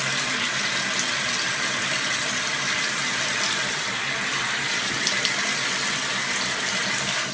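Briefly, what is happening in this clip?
Bathroom sink tap running steadily into the basin.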